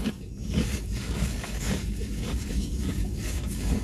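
Potato chip being chewed with the mouth closed: soft, irregular crunching, with one sharp click at the very start.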